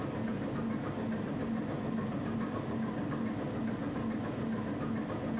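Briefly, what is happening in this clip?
Large inline multi-cylinder marine diesel engine of a stern-wheel passenger ship, running loudly and steadily at constant speed with an even mechanical clatter.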